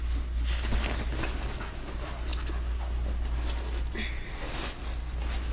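Fabric rustling as a shirt is pulled out of a box, unfolded and shaken open by hand: irregular crinkling and swishing, over a steady low hum.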